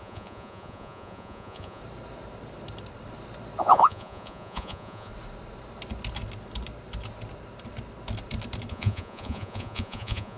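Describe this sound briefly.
Computer keyboard typing in short bursts of key clicks, with pauses between them.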